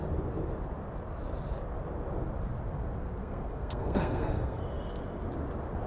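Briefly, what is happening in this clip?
Steady wind rumble on the microphone, strongest in the low end.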